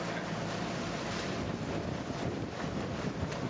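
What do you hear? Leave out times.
Riding lawnmower engine running while the trailer it tows rattles and jolts over rough ground, with wind on the microphone.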